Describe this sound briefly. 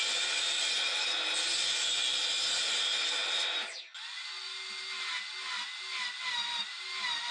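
Power tool working wood.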